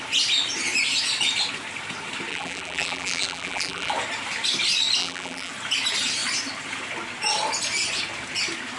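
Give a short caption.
A flock of small parrots chattering in a dense run of short, high chirps over the steady sound of running water.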